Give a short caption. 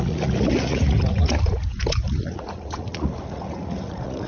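Sea water sloshing and splashing against a small boat's side, with wind noise and several sharp knocks.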